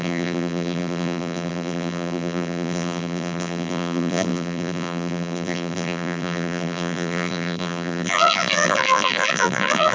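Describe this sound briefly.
Handling of a wire stripper and thin insulated wires.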